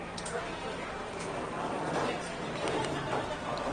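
Indistinct chatter of several people talking at once in a room, with a few light clicks mixed in.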